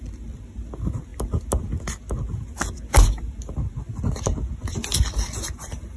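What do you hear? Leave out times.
Ballpoint pen scratching across paper in short strokes while a note is written by hand, with a few sharp knocks scattered through.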